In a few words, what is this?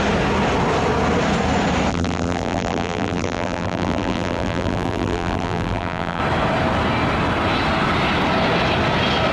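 jet airliner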